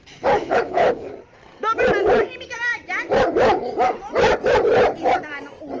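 Dog barking over and over in quick runs of two or three barks, with short high whines between some of the runs.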